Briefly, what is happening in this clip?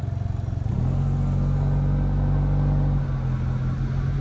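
SYM Maxsym TL 508 maxi-scooter's parallel-twin engine running under wind rush on a helmet-mounted microphone while riding.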